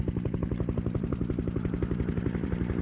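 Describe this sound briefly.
Large Mil transport helicopter running with rotors turning: a fast, even rotor chop over a steady low turbine and gearbox hum.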